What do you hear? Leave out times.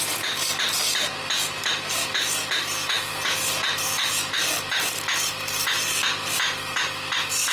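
Lathe tool cutting a spinning wooden table-leg spindle.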